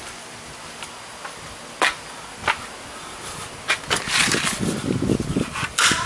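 A front door being unlatched and opened: a few sharp clicks and knocks, a rustling of the handle and door, then a loud sharp latch click near the end.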